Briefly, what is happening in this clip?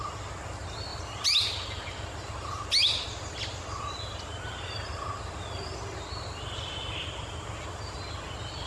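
Birds calling in trees.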